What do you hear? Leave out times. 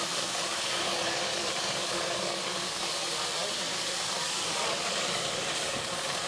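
Steady rushing, engine-like hum with no clear breaks, with a crowd murmuring beneath it.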